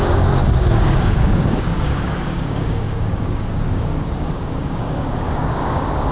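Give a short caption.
Car driving on a town street.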